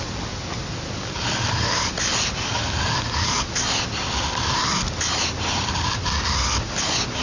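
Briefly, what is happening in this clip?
A large knife blade scraping down a wooden stick in a run of short, repeated strokes, shaving off thin curls to make a feather stick.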